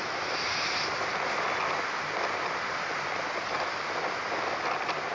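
Strong storm wind blowing in gusts, a steady rushing that swells and eases, with the wind buffeting the phone's microphone.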